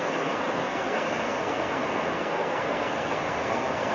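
Steady rushing of a river flowing over shallow rapids.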